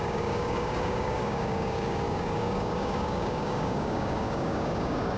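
Two Ford Mustang 5.0 L Coyote V8s running on E85 and pulling at full throttle side by side at high speed, from about 85 to 115 mph. The engine note holds steady in a high gear and climbs only slowly, over heavy wind and road rush.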